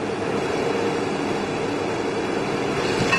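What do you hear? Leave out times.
Steady din of factory production-line machinery running, a dense mechanical rumble with a faint hum.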